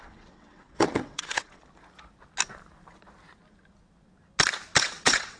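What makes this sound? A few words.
rifle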